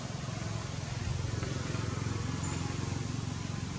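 Low outdoor rumble that swells about a second in and eases toward the end.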